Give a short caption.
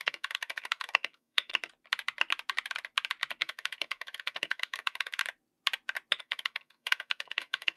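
Steady two-handed typing on a mechanical keyboard with Kailh Super Speed Silver linear switches, SA-profile ABS double-shot keycaps, an FR4 plate and an aluminium case: a rapid run of keystroke clacks broken by a few brief pauses.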